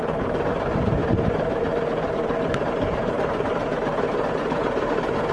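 An engine idling steadily: a continuous hum with a few steady tones.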